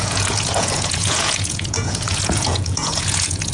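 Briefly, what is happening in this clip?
Wet squelching of a bare hand kneading and turning raw chicken pieces in an oily spice marinade in a stainless steel bowl, in quick, irregular squishes. A steady low hum sits underneath.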